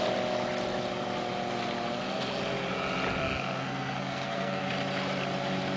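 Outboard speedboat engines running at speed, a steady drone whose pitch shifts slightly as the boats pass. A higher engine note comes in briefly near the end.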